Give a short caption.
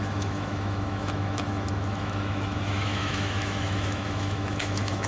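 A steady low machine hum with faint wet cutting and handling sounds of a knife slicing a monkfish tail fillet off the backbone on a plastic cutting board.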